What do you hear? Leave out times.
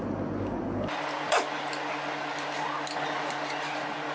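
Metal ladle stirring a cassava-starch slurry in a small glass bowl.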